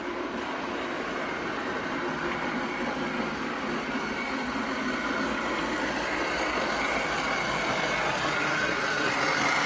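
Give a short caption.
Steady steam railway sound of a locomotive standing, a continuous hissing and mechanical noise with no clear beat.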